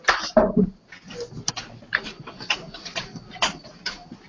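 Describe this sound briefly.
Computer keyboard and mouse clicking.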